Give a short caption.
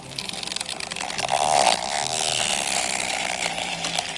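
Handheld battery-powered whisk mixer (milk frother) on speed one, its small motor buzzing steadily as the coil whisk spins through instant coffee and hot water in a plastic cup, whipping dalgona coffee.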